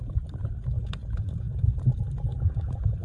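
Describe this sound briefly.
Underwater ambience: an uneven low rumble of moving water with a few faint clicks.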